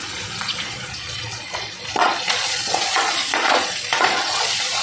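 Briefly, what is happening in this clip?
Sliced onions, green chillies and curry leaves sizzling in hot oil in a non-stick wok.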